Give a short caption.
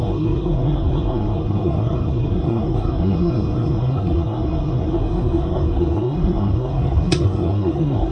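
Steady rumbling noise inside a moving vehicle, with a constant low hum and a few faint clicks.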